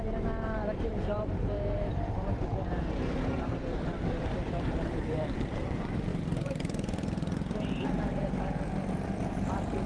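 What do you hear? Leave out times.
A man talking in spurts over a steady low rumble of vehicle engines and traffic.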